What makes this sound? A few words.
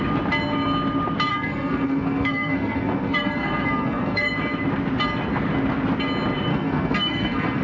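train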